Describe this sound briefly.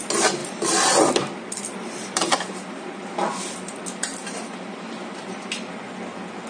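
A metal spatula scrapes and knocks against a kadai (Indian wok) as cooked potatoes are scooped out into a steel bowl, with clinks of metal on the steel bowl.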